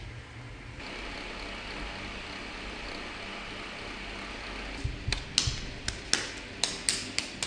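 Electric desk fan running with a steady whoosh of air for a few seconds, then a quick series of sharp taps and knocks near the end.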